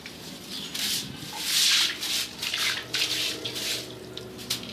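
Water being splashed and swished over stair steps as they are washed down: a series of irregular wet swishes, the loudest about two seconds in.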